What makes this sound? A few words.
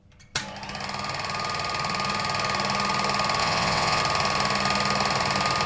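film projector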